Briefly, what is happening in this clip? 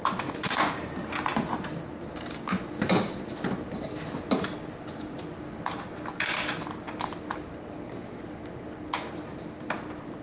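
Irregular clatter and knocks of hard plastic parts being handled: the plastic wheels of a battery-powered ride-on toy car picked up and fitted onto its metal axle.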